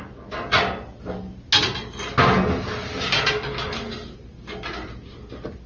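Sheet-metal surround panels and trim frame of a Vogelzang wood stove insert being handled and fitted against the brick fireplace: irregular scraping and rattling of thin metal, with several sharp knocks, the loudest about two seconds in.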